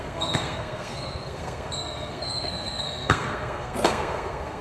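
Basketball game in a gym: sneakers squeaking on the hardwood floor several times, then a basketball bouncing twice on the court near the end.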